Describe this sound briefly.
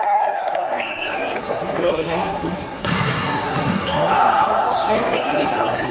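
Indoor volleyball rally on a hardwood gym floor: players' long shouted calls, sneakers squeaking and the ball being struck in a few sharp hits, all echoing in the hall.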